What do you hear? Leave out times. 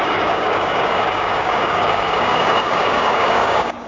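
Class 43 High Speed Trains passing through at speed, a loud steady rail noise.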